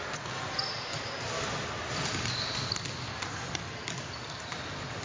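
Several basketballs bouncing on a hardwood gym floor, irregular overlapping thuds, with a few short high squeaks of sneakers and a general murmur of players.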